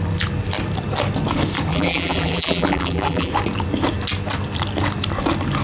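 Close-miked eating: chewing with sharp, scattered crunches from bites of raw cucumber slices.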